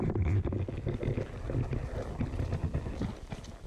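Wind buffeting the microphone in a low rumble, with a mule's hooves stepping irregularly through dry leaves and sticks on a forest floor.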